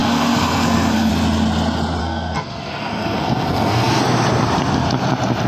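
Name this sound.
bus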